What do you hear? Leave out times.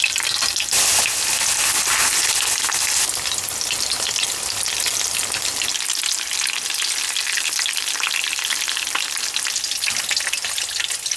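Breaded shrimp deep-frying in hot oil in a small pot on a portable gas stove.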